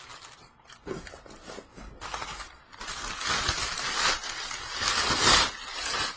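Cardboard shipping box being handled and opened close to the microphone: rustling, crinkling and scraping of cardboard in irregular bursts, loudest a little past the middle.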